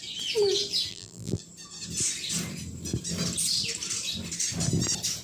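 Zebra finches in a colony aviary calling: many short chirps overlapping, with a few sharp clicks in between.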